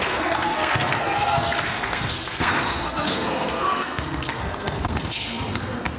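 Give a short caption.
Basketball game in play in an echoing sports hall: the ball bouncing on the floor again and again, many short high squeaks of sneakers on the court, and players' voices calling out.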